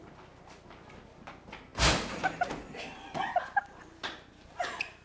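One loud slam about two seconds in, ringing on in the echoing stairwell, followed by a few quieter knocks and scuffs.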